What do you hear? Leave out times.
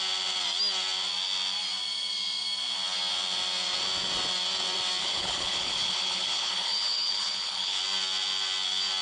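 Electric motors and propellers of a multirotor drone heard from a camera mounted on its frame: a steady, high-pitched whine made of several tones.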